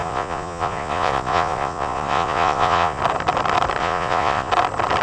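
Steady engine and tyre noise of a car driving on a snowy road, heard from inside the cabin through a dashcam's microphone, with many small ticks and rattles over it.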